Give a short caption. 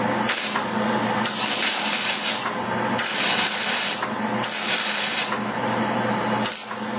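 Welding arc crackling in about a dozen short bursts as steel filler rod is tack-welded into the gap of a car door, over a steady hum.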